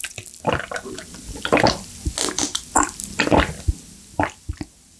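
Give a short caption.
Bottled tea poured over ice into a glass mug.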